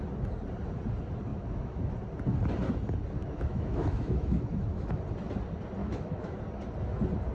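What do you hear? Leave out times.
R68/R68A subway train running through a tunnel, heard from inside the front car: a steady rumble of wheels on rails with scattered clicks as the wheels pass over the track.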